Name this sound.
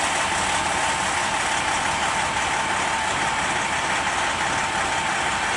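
fire engine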